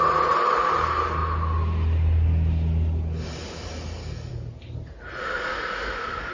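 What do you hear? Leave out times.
A woman taking two long, audible breaths, in through the nose and out through pursed lips, as a rest between yoga exercises.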